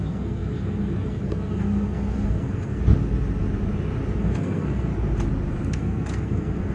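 A vehicle engine running steadily as a low hum, with a single thump about two and a half seconds in and a few faint high ticks near the end.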